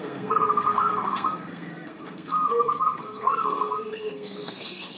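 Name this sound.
zebra dove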